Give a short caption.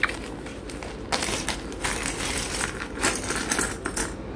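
Small hard plastic model-kit parts clicking and clattering as they are handled.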